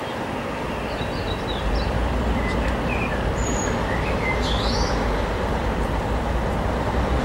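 Low steady drone of a passing inland cargo barge's diesel engine, a little louder from about one and a half seconds in, with birds chirping above it.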